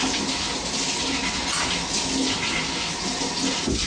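Water running from a kitchen tap while a slicer is given a quick rinse; the water shuts off near the end.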